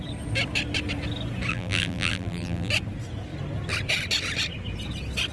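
Small parrots (cockatiels, lovebirds and conures) crowded together in a box, calling in repeated clusters of short, high-pitched calls about every second.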